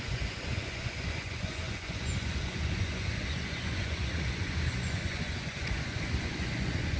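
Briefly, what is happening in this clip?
Outdoor background noise.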